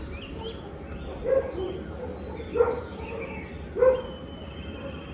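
A dog barking three times, a little over a second apart, with birds chirping in the background.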